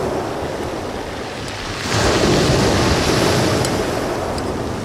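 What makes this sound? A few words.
ocean waves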